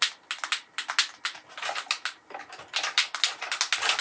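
Quick, irregular clicking and rattling of small hard objects being handled and shaken, busiest near the end.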